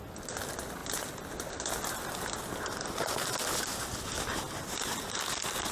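Dry reed stems rustling and crackling as a dog and a person push through a reed bed, with scattered snaps of breaking stalks, busiest about three seconds in and again about five seconds in.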